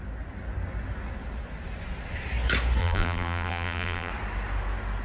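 Outdoor ambience with a steady low rumble, broken midway by two sharp cracks about half a second apart, with a couple of brief high chirps, one early and one near the end.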